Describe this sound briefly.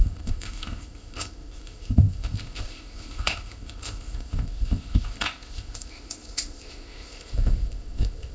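Gel pen scratching back and forth on paper as small colour swatches are scribbled in.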